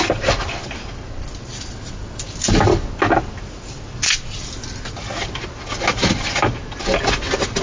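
Light handling noises: a few sharp clicks spread through, with soft rustling between them, as small objects such as a cup are picked up and set down.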